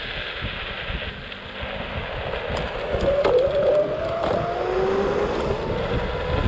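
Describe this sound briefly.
Scooter engine running on the move.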